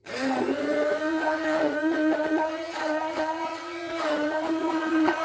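Hand-held stick blender switching on about a third of a second in, spinning up and then running steadily with a constant motor whine as it blends a watery mash of insects in a plastic measuring jug.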